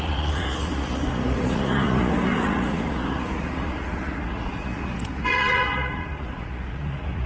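Road traffic with a vehicle engine running close by, then a vehicle horn honking twice: two short toots about two seconds apart, the second near the end, louder than everything else.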